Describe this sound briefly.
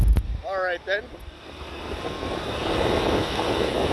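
Wind and road rush from a moving motorbike.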